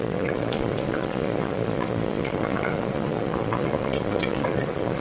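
Motor oil pouring from a jug through a plastic funnel into the engine, a steady quiet trickle with scattered small ticks and drips, over a constant low hum.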